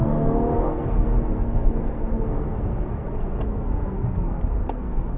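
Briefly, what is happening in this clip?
Steady low rumble of a 2016 Cadillac CT6's engine and tyres, heard from inside the cabin while cruising.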